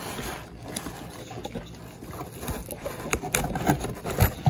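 Rustling and scuffing of a nylon carrying bag being handled, with scattered light clicks and knocks, a few louder ones in the last couple of seconds.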